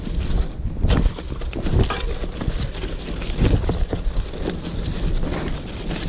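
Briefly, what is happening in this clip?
Mountain bike riding down a leaf-covered dirt trail: tyres rolling through fallen leaves with the bike rattling over bumps, and a steady low rumble of wind on the camera microphone.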